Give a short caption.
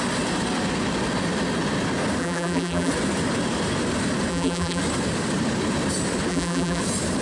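Freight cars of a manifest train rolling past a grade crossing.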